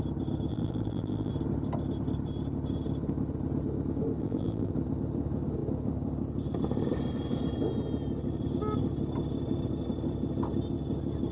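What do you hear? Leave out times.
Several motorcycles, classic bikes among them, running steadily and pulling away one after another.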